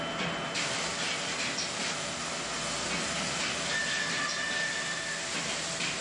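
Woodworking machinery and its dust extraction running: a loud, steady hiss that gets brighter about half a second in, with a high whine joining about three and a half seconds in for a second and a half.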